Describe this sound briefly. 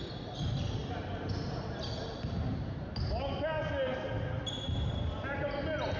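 A basketball dribbled on a hardwood gym floor, with short squeaking chirps from sneakers on the court and voices, all echoing in a large gym.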